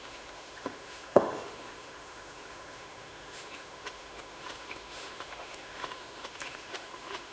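Close-up eating sounds of people chewing fried tilapia and rice eaten by hand: wet chewing and lip smacks as many small clicks, growing busier from about three and a half seconds in. About one and a half seconds in, a single sharp clink of crockery with a brief ring is the loudest sound.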